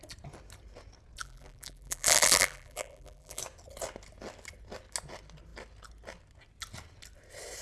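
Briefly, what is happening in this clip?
Close-up eating of pani puri: crisp puri shells cracking and being bitten, with crunching and wet chewing in many short crackles.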